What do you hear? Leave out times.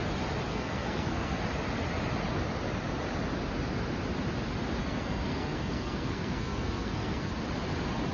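The Upper Falls of the Yellowstone River: whitewater rushing over the brink of the falls in a steady, unbroken roar.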